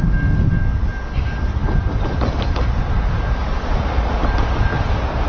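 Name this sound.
crossing bell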